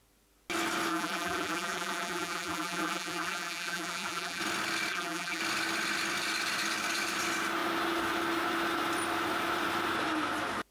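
Metal lathe turning a square boiler-dome casting round: the cutting tool works steadily against the spinning part over a steady motor hum. The sound starts suddenly about half a second in and cuts off abruptly near the end.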